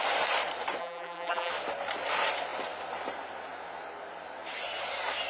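Forestry harvester at work, its head feeding a felled trunk through its rollers while the delimbing knives strip off branches: a noisy mechanical clatter with many sharp cracks, easing off in the middle and louder again near the end.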